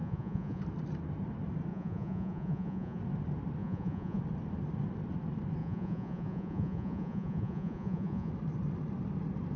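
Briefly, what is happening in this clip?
Steady low rumble of cabin noise inside an Airbus A350-1000 airliner in flight: engine and airflow noise heard from an economy seat, even and unbroken.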